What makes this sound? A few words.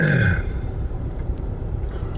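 throat clearing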